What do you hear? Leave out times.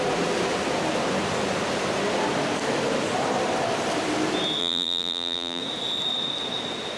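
Steady noise of a water polo game with voices and shouts in the hall.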